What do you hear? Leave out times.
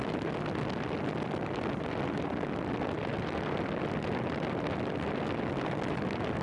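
Small boat under way: a steady rush of wind noise on the microphone, with the low drone of its motor underneath.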